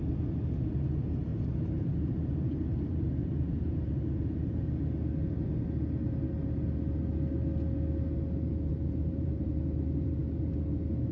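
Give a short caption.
Cabin noise of a Boeing 737-800 climbing after takeoff: a steady, loud rumble of its CFM56-7B turbofan engines and rushing air, heard from a window seat over the wing.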